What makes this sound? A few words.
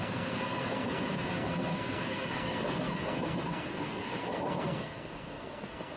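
train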